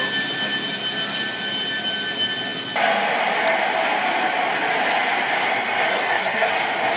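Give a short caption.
Steady machinery drone inside a steamship.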